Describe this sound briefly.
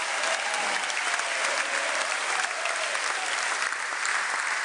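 A large audience applauding steadily, a dense unbroken clapping.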